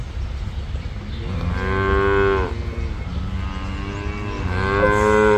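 A calf mooing twice: two long calls, the first about one and a half seconds in and the second, longer, from about four seconds in.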